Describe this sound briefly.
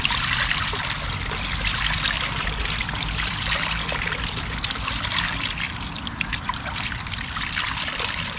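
Seawater scooped from a shallow pool and poured repeatedly over lugworms in a plastic sieve, trickling and splashing through the worms and mesh back into the pool: rinsing the sand off the bait worms.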